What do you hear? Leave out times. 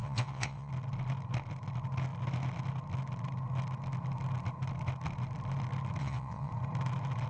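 Kahuna Creations 48-inch longboard's wheels rolling on asphalt, a steady low rumble carried through the deck, with scattered clicks and knocks from bumps and grit on the path.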